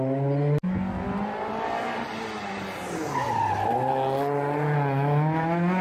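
Rally car engines at full throttle. About a second in one engine breaks off abruptly, and a classic rally saloon comes through: its note drops as it lifts off for the corner with a brief tyre squeal, then climbs steadily as it accelerates hard away.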